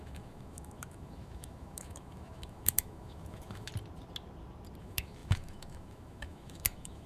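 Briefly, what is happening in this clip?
Side cutters gripping and rolling spot-welded nickel strips off 18650 lithium-ion cells, breaking the welds.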